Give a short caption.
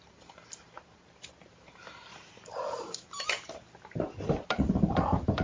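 Young kittens and their mother cat moving about a blanketed pen: scattered small clicks and rustles, with faint cat sounds here and there.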